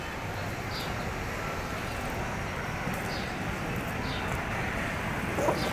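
Steady outdoor background noise, with faint short bird chirps a few times. Short lower calls begin near the end.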